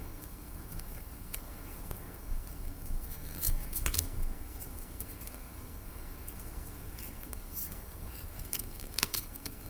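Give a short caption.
Pokémon trading cards being handled and slid one behind another.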